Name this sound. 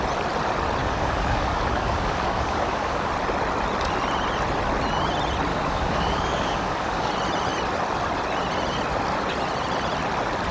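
eaglet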